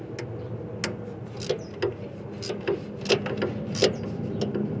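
Ratchet wrench clicking in short, uneven strokes as it backs out the bolt that holds an A/C line to the compressor. About a dozen sharp clicks, the loudest near the end.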